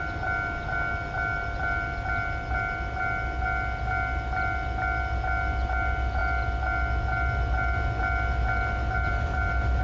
Xuejin Rd., Wujie Township - At railroad crossing
At railroad crossing, Close to the track, Traffic Sound, Trains traveling through
Zoom H6 MS+ Rode NT4
Yilan County, Taiwan, 25 July 2014, 18:06